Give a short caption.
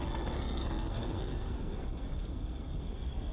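British Rail Class 40 diesel locomotive running light engine.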